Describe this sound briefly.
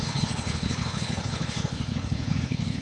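The 120 mm electric ducted fan of an RC F-86 Sabre jet whines in flight as it passes overhead.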